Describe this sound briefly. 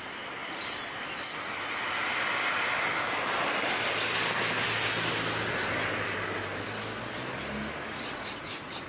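Cars passing on a street, each a swell of tyre and engine noise that rises and fades away.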